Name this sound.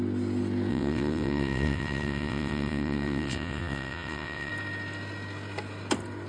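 water pump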